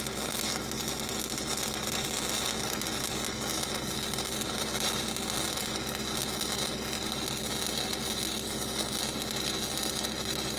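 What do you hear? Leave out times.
Stick welding arc from a large 8010 cellulose rod: a steady crackling, sizzling hiss with small pops.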